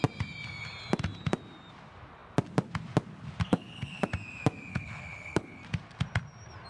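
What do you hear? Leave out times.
Aerial fireworks display.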